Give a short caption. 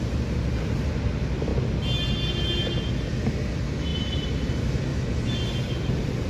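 Steady low rumble of background noise.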